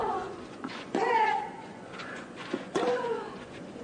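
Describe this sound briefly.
Tennis rally on a clay court.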